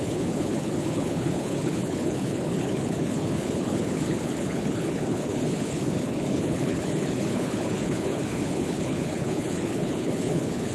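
Steady rushing of a swift, muddy river current flowing past the bank.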